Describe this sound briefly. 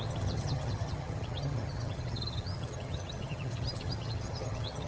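Countryside ambience: small birds twittering in quick, high chirping runs, scattered throughout, over a steady low background rumble.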